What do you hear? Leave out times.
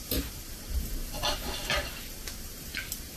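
Knife and fork clicking and scraping against a plate while cutting meat, in scattered light taps.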